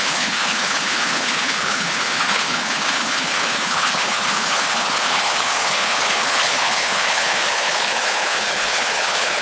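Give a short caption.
Steady rush of flowing water from a stream or waterfall.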